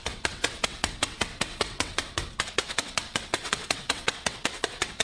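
A fist pounding a zip-top bag of Cheetos on a stone countertop, crushing the puffs. The blows come fast and evenly, about six sharp thuds a second.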